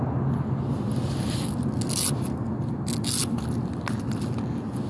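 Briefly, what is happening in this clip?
Phone handling noise: fingers shifting on the phone make scattered clicks and short scraping rustles over a steady low rumble.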